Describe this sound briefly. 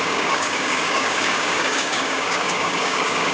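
Belt-driven nut-tapping machine running steadily, its motor, belts and spindle making a continuous mechanical noise, with a few light metallic clicks as nuts are fed under the tap.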